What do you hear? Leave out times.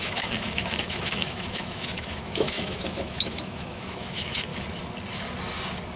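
3/8-inch hand ratchet clicking and small metal clinks as two 10 mm bolts are spun out of a transmission range switch. Scattered faint clicks and taps.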